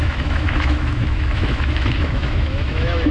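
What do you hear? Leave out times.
Wind rumbling steadily on the microphone of a mountain bike in motion, with a haze of tyre noise and small clicks and rattles over it.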